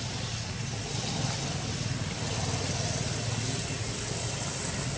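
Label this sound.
vehicle engine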